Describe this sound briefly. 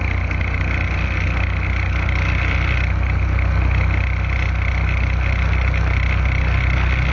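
Boat motor running steadily under way, a loud low drone with water and wind hiss over it.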